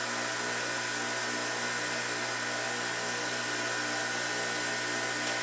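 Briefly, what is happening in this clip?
A three-phase electric motor built onto the spindle of a Yates American J180 planer's cutterhead is switched on at the starter.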